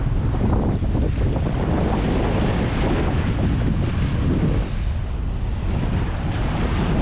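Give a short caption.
Wind buffeting the camera microphone in a steady, heavy rumble.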